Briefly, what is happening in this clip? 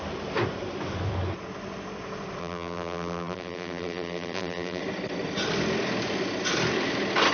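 Film soundtrack of a road crash: a car running at speed.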